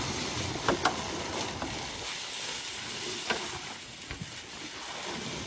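Dry concrete mix being poured around the base of a fence post: a steady granular hiss of falling powder and gravel, with a few light knocks.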